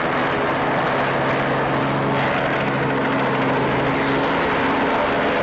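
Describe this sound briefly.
Robinson R22 helicopter's four-cylinder piston engine and rotors running at lift-off power: a loud steady hum under a rushing noise.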